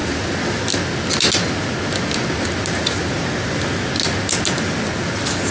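Sharp plastic clicks of LEGO bricks being handled and pressed onto a model: one click about a second in, a loud pair about one and a half seconds in, a few fainter ticks, then another quick cluster of three just past four seconds.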